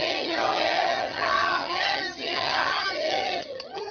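A group of people shouting together loudly, a crowd cheer with many voices overlapping.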